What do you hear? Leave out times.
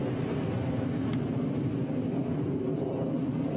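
Steady, loud rumbling roar of an HAL Tejas fighter jet's single GE F404 turbofan engine heard from the ground as the aircraft dives overhead.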